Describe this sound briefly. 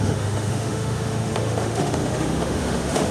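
Motor scooter's small engine running steadily at low speed, a low even drone, with road and wind noise on the rider-mounted microphone.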